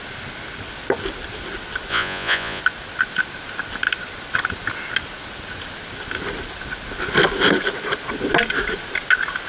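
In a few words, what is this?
knocks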